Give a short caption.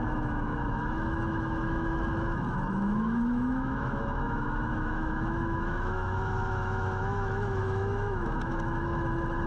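A restrictor-class dirt track sprint car's engine heard from inside the cockpit.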